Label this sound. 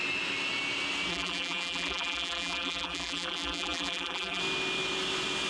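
masonry saw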